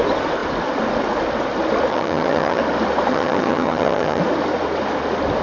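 River water running, a steady rush of current.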